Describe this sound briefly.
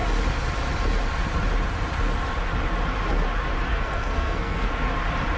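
Steady wind rush buffeting the microphone of a road bike ridden at race speed, with a continuous low road rumble.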